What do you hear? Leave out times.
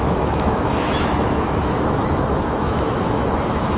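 Calm outdoor ambience.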